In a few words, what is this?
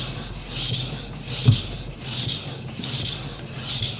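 knife sharpening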